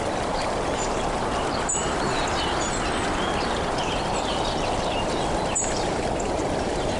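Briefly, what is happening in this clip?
Steady rushing noise of travel along a road.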